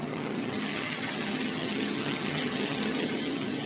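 Cacao bean drum roaster running with a steady motor hum, under the continuous rushing rattle of roasted cacao beans pouring out into the stirred cooling tray, growing slightly louder.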